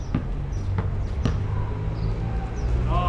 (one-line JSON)
{"title": "Perugia, Italia - people playing basket", "date": "2014-05-21 17:59:00", "description": "people playing basket, birds, traffic\n[XY: smk-h8k -> fr2le]", "latitude": "43.11", "longitude": "12.39", "altitude": "450", "timezone": "Europe/Rome"}